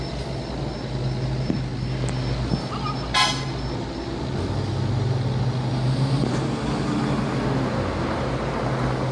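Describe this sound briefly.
Heavy diesel machinery running with a deep, steady drone.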